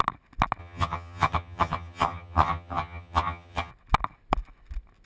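A runner's footfalls on a dirt-and-grass trail, an even rhythm of knocks about two and a half a second, with hard, tired breathing between strides.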